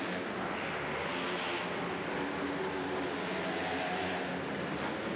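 Several flat-track racing motorcycle engines running hard in a pack, their pitch rising and falling as the riders work the throttle.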